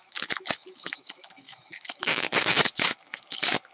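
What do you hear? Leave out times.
Stiff cardboard trading cards being flipped and slid against one another in the hands.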